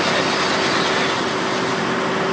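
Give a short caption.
Plasser & Theurer PM 1000 URM track formation rehabilitation machine at work: a continuous dense machinery drone with a constant hum. The mix shifts in loudness and tone a few times along the way.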